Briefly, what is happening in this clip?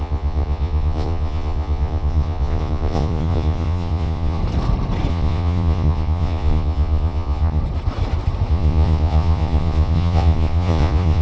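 Royal Enfield single-cylinder motorcycle engine running steadily with an even, rapid thump as the bike rides a rough gravel track. A few sharp knocks and rattles come through from the bike on the stones.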